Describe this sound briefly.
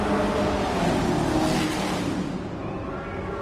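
Race trucks' engines running hard as the field laps the track, several engines blending together.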